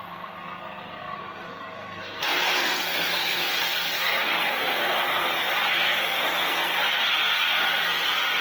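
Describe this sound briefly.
Wet copper slag blasting with a 500-bar high-pressure water jet: a loud, steady hiss of the abrasive jet striking a metal plate.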